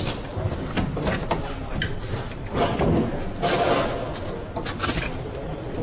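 Assembly-hall clatter: scattered clicks and knocks of tools and parts being handled, with one loud knock about three seconds in.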